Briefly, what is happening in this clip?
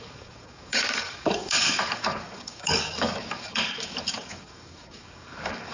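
Screwdriver working screws loose from the steel high-voltage cage of a tube TV chassis. Irregular metallic clicks and knocks of the tool and hand on the sheet metal.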